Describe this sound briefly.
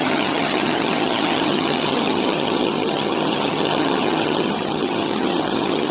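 Muddy flash-flood water rushing in a torrent over a road and through a channel: a loud, steady rush of water.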